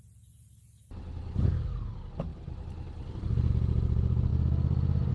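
Honda X-ADV 750's parallel-twin engine, which comes in abruptly about a second in. It blips once, then runs steadily and loudly under throttle from about halfway, with a couple of sharp clicks.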